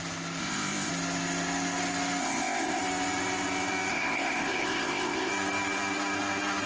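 Electric mixer grinder running at full speed, grinding roasted dal and spices to a dry powder (idli podi) in its stainless steel jar. A steady motor whine whose pitch rises slowly.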